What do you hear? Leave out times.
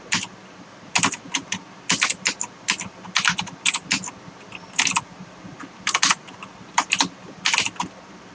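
Typing on a computer keyboard: keystrokes in irregular bursts with short pauses between them.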